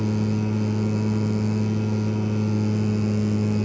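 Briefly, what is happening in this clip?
Electric motor and propeller of an FMS 1500mm P-47 RC plane running at cruise in flight, heard from the onboard camera.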